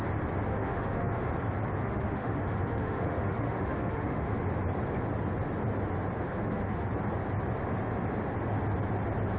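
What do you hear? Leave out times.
Distant BNSF diesel locomotives approaching.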